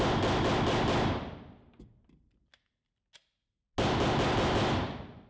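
9mm Glock 34 pistol fired one-handed in two rapid strings of five shots, about four seconds apart, each string ringing out in the range's reverberation. Between the strings come a few faint clicks as the empty magazine is dropped and a fresh one inserted.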